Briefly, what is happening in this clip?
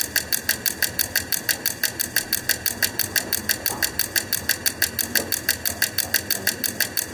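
Wind-up egg timer (Wrangler Blue Bell) ticking as its clockwork runs down.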